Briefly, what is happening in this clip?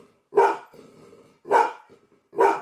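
Yellow Labrador retriever barking at its own reflection in a mirror.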